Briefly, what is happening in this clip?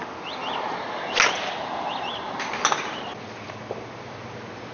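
Sharp clicks of a golf club striking balls off a driving-range mat.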